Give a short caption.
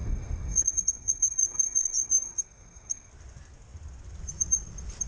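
A mountain bike rides over wooden boardwalk planks and a dirt trail: wind rumble on a helmet-mounted mic, tyre noise and frequent knocks and rattles of the bike over bumps. Short high-pitched squeals come in a few times.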